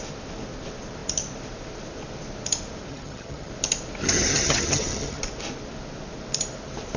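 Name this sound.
computer mouse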